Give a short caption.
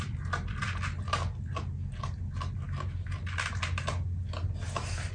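Raccoons crunching and chewing dry pellet food from a plastic dish, a steady run of small irregular crunches and clicks, over a steady low hum.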